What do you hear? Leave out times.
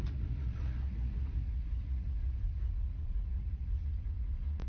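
1957 Plymouth's engine idling: a steady low rumble that holds even throughout.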